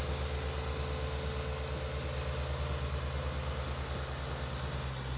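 Fiat 480 tractors' three-cylinder diesel engines running hard under full load while chained back to back in a tug-of-war pull. A loud, steady, low drone with an even pulse.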